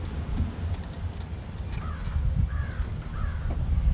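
A crow cawing three times in quick succession about two seconds in, over a steady low rumble of wind on the microphone.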